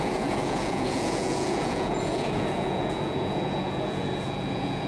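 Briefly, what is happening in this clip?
Cabin noise of a driverless Circle Line MRT train running through a tunnel, a dense rumble that slowly fades as the train slows for the next station.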